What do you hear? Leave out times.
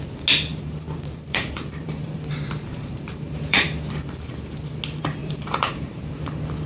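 A cat licking milk from the spout of a carton.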